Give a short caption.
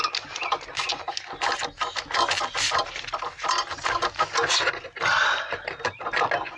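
Irregular clicks, knocks and scrapes as the brake master cylinder and its plastic fluid reservoir are worked by hand off the brake booster.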